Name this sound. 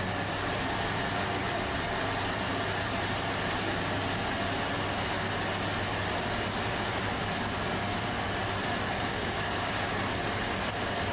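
machinery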